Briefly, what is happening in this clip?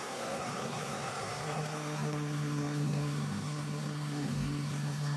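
Electric drill fitted with a curve-saw bit cutting a wider driver opening in a wooden speaker baffle.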